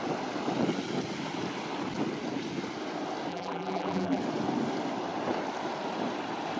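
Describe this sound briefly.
Wind blowing across the microphone, with waves washing against the shore: a steady, slightly fluctuating noise.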